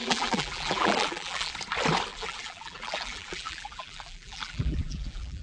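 Water splashing and sloshing as it is scooped and poured for the fish soup, in short irregular splashes. A low rumble joins about four and a half seconds in.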